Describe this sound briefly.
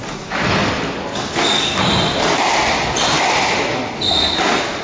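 A squash rally: the ball is struck by racquets and thuds off the walls in a run of sharp hits, with short high squeaks from the players' shoes on the wooden court floor.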